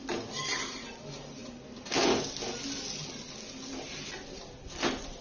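Spatula working under an adai dosa on a hot dosa tawa and flipping it over, with one short, loud impact about one and a half seconds in and a softer knock near the end.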